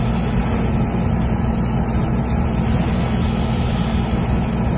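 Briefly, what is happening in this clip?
Airbrush hissing steadily as it sprays paint, over a steady low motor hum.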